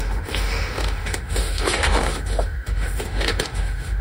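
Pages of a large paper board-game rulebook being turned and pressed flat by hand: irregular paper rustling with small crinkles and taps.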